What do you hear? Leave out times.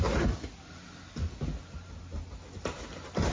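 Knife cutting the packing tape along the top of a corrugated cardboard box: some light handling.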